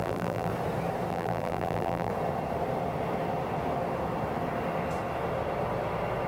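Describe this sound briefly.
Pacific National 81 class diesel-electric locomotives, with EMD two-stroke V16 engines, work a loaded container freight train towards the listener with a steady engine drone.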